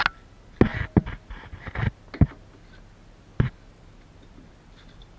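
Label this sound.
pliers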